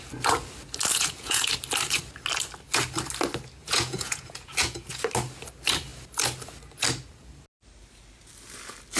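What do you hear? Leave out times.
Hands pressing and poking slime.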